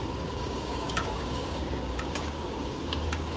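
Steady roar of a wok burner under a large wok of frying noodles, with a few sharp clinks of a metal spatula striking the wok as the noodles are stir-fried.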